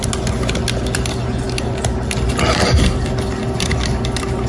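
Small scattered clicks and scratches of a paper-clip wire and hard plastic parts being handled as the wire is worked into an I-Dog pup toy's head mechanism as a replacement spring, with a slightly louder rustle of clicks about three seconds in. A faint steady hum lies underneath.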